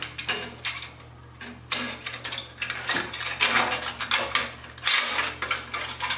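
Ratchet clicking in several short runs, loosening the screw clamps that hold a motorcycle exhaust heat shield.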